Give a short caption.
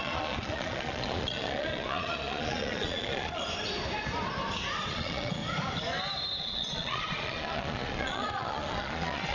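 Indoor youth basketball game: a basketball bouncing on the hardwood court amid steady spectator and player voices, shouting and chatter echoing in the large gym. A few short high-pitched squeaks cut through, typical of sneakers on the court.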